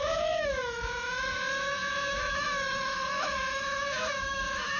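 DJI FPV drone's propellers whining as it lifts off: the pitch rises briefly, dips and settles about a second in into a steady hover whine. A single sharp click about three and a half seconds in.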